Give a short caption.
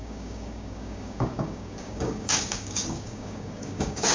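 Cardboard carton being opened by hand: a string of separate sharp rips, scrapes and thumps as the flaps are pulled free and folded back.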